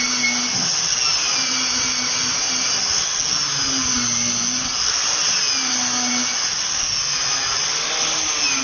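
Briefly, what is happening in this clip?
Angle grinder with a wire wheel brushing slag off a flux-core weld bead on steel. The motor whines high and steady, its pitch wavering as the wheel is pressed on the work.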